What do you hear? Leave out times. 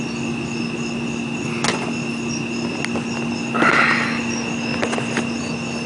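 Steady night chorus of crickets chirping.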